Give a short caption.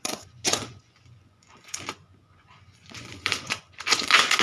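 Black plastic parcel wrapping and clear packing tape crinkling and tearing as the package is cut and pulled open.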